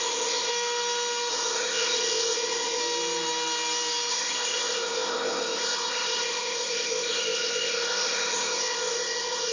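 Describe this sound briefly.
Motorised brush cutter running at a steady high speed with an unbroken whine, cutting through dense overgrown grass.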